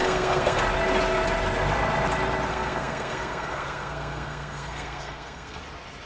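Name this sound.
machinery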